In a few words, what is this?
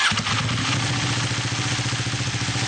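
motorcycle engine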